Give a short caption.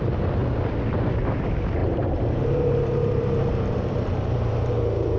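Kawasaki KLR dual-sport motorcycle's single-cylinder engine running at road speed, its pitch slowly rising and falling as the revs change along the road, under steady wind and road noise.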